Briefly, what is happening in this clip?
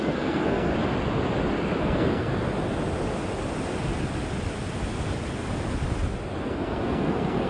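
Sea waves surging and washing against a rocky shore ledge, swelling and easing, with wind buffeting the microphone.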